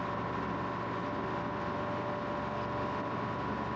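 Passenger ferry under way, its engine running steadily with water and wind noise, under a constant high whine.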